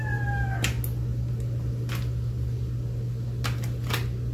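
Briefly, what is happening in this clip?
Sharp taps and clicks of a kitten's paws and a stick toy striking a tiled floor, scattered irregularly, over a steady low hum.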